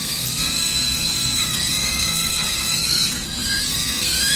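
DeWalt cordless drill spinning a step bit to enlarge a hole in a plastic compressor housing, its motor whining steadily. About three seconds in the pitch dips and recovers, then holds steady at a higher pitch.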